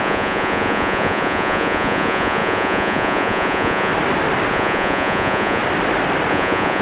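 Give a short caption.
Waterfall rushing: a loud, steady wash of falling water with no breaks.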